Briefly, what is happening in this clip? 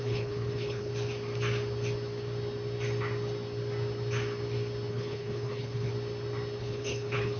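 A faint steady hum, a low drone with a thin higher tone over it. Now and then there are soft, short scratches of a flat paintbrush stroking fabric paint onto cloth.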